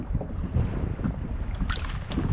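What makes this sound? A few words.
water lapping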